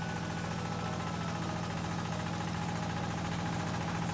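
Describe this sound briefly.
Small stationary diesel engine running steadily, driving a Parker hydraulic pump on a drilling rig through a spinning shaft coupling, with an even hum.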